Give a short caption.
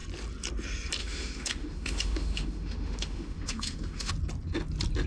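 Two people chewing and crunching mouthfuls of a rice-and-curry meal eaten by hand, picked up close: a dense, continuous stream of quick wet clicks and crunches.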